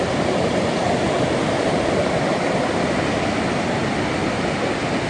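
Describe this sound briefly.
Ocean surf breaking and washing over a rocky reef shore, a steady rushing noise that swells gently now and then.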